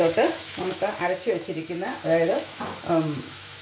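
Chopped onion and coconut flakes sizzling as they fry in oil in a steel saucepan, stirred with a spoon, under a voice speaking.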